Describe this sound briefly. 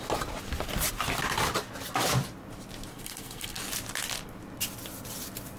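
Foil trading-card packs and their cardboard box crinkling and crackling as the packs are lifted out and stacked.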